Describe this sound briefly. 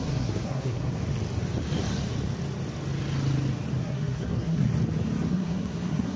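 Motorcycle engine running steadily as the bike rides along in street traffic, a low drone with wind rushing over the phone's microphone and a few brief louder swells of noise.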